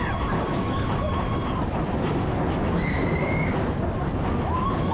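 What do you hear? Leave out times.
Mine-train roller coaster running on its track with a loud, steady rumble, overlaid by a string of high squeals that rise and fall in pitch.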